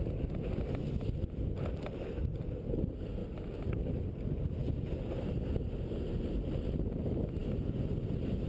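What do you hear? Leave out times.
Wind buffeting an action camera's microphone while skiing downhill, a loud steady low rumble, with the hiss of skis sliding and turning on packed snow.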